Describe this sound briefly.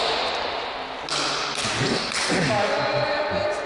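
Futsal ball kicked and bouncing on a sports-hall floor.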